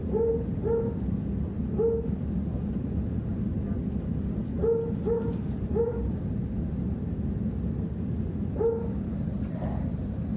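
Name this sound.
dog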